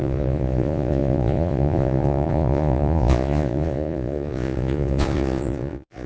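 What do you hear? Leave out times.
Heritage street tram running along its rails, heard from inside the car.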